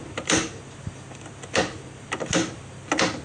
Sound effects > Other mechanisms, engines, machines
A switch being switched (a switch can switch?!?!) Recorded with my phone.